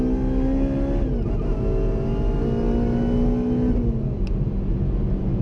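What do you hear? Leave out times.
Honda Civic Si's four-cylinder engine at wide-open throttle, heard from inside the cabin, revving up through the gears with three quick shifts where the revs fall sharply. These are flat shifts with the pedal held down, the ECU cutting the fuel injectors through each shift.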